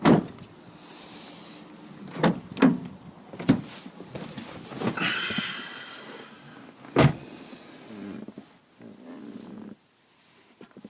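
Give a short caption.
Knocks and clicks from handling a Rover 45 hatchback's boot and interior trim.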